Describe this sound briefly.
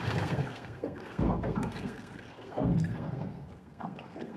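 Choppy sea slapping and splashing against the hull of a small anchored boat.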